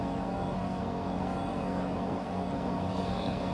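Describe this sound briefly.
Steady mechanical hum: a low drone with several unchanging tones over a faint even hiss.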